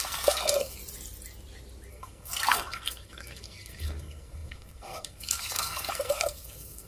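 Water poured into a pressure cooker of soaked urad dal, faint, in three separate pours.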